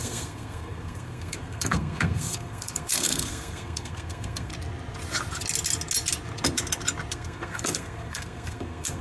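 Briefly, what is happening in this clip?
Pliers clinking against a spring band clamp as the drain hose is worked onto the washing machine's drain pump housing. Irregular light metallic clicks with a few sharper knocks, over a low steady hum.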